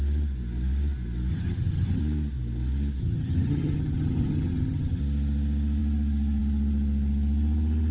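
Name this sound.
car engine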